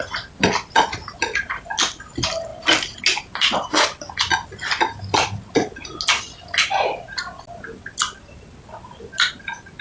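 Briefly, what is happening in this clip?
Close-miked chewing and eating.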